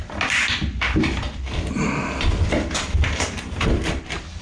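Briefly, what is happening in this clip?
Exhaust fan housing knocking, clicking and scraping against the plasterboard ceiling cutout as it is worked into the hole, in irregular thunks.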